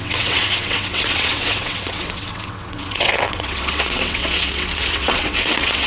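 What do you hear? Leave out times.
Clear plastic bubble wrap crinkling as a small part is unwrapped from it by hand.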